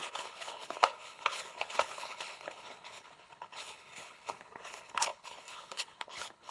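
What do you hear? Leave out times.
A creased sheet of origami paper crinkling and crackling as hands collapse and twist it along its folds. Many small, irregular snaps and rustles run on without a pause.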